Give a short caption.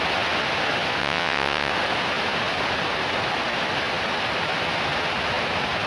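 Fairly heavy rain falling steadily: an even hiss with no single drops or other events standing out.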